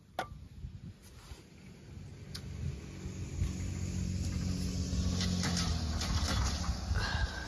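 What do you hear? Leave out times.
A car engine running nearby.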